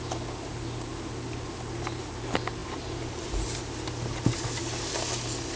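A galah (rose-breasted cockatoo) picking at and tearing paper labels off tin cans: faint scratchy rustling with scattered small clicks and taps against the cans. The rustling grows a little louder about five seconds in.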